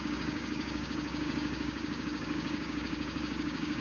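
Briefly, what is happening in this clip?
ADSON oil-free multi-cylinder piston air compressor, driven by an electric motor, running steadily and pumping up its receiver tank.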